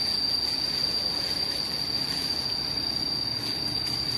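Insect drone in tropical forest: one steady, high-pitched buzzing tone that holds a single pitch.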